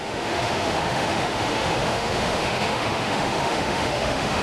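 Steady, echoing roar of an indoor waterpark hall: the constant rush of water from the pools and water features.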